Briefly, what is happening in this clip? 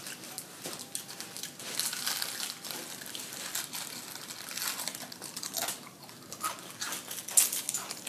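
Potato chips being crushed and crumbled by hand: a run of irregular crunches and crinkles, with a few sharper cracks.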